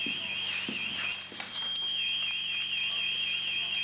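A firefighter's PASS alarm sounding: a loud, high-pitched warbling tone that swings up and down several times a second over a steady high tone. This is the alarm that signals a downed, motionless firefighter. A few knocks of gear come in the first half.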